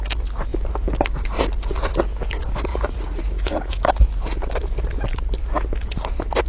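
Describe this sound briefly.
Close-miked wet chewing, lip smacks and sticky mouth clicks of someone eating soft cream cake, a steady run of short smacking sounds.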